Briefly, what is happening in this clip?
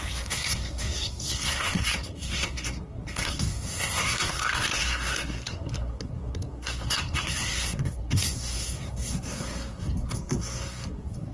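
A sheet of origami paper being handled and folded by hand: rustling and sliding of the paper, with sharper scrapes as fingers press the creases. It comes in bursts with short pauses between.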